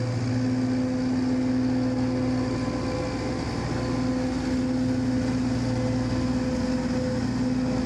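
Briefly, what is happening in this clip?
Truck-mounted street sweeper at work, its engine and sweeping gear running with a steady droning hum.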